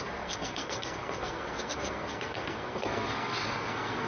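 Chip carving knife blade being rubbed on a leather strop loaded with abrasive compound for final sharpening: faint, quick, scratchy strokes.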